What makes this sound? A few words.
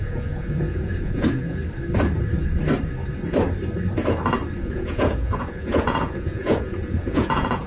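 knife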